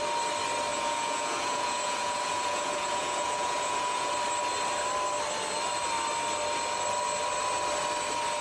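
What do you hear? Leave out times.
Bissell CrossWave wet-dry floor cleaner running over a rug: a steady high motor whine that dips briefly in pitch now and then.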